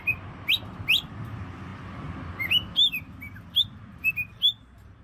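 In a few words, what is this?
cockatiel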